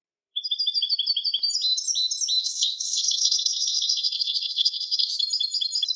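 European goldfinch (jilguero) singing: a fast, unbroken run of rapid twittering notes and buzzy trills. It begins about half a second in and ends with a falling note near the end.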